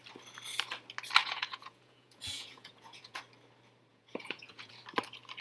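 Computer keyboard being typed on: irregular runs of key clicks, with a lull in the middle before the typing starts again.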